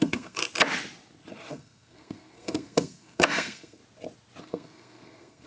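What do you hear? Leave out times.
Chef's knife chopping a raw sweet potato into cubes on a plastic cutting board.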